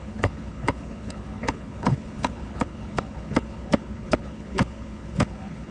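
Meat cleaver chopping through a strip of crispy-skinned roast pork belly onto a round wooden chopping block, cutting it into slices. It is a steady run of sharp chops, about three a second, that stops about five seconds in.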